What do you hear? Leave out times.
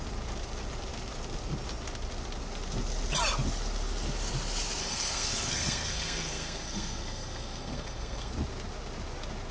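Rain falling on a car, heard from inside the cabin as a steady hiss while the car stands in traffic, with a low engine rumble.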